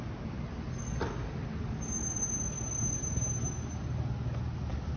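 Road traffic going by, a steady low engine rumble, with a thin high-pitched whine from about a second in that lasts nearly three seconds.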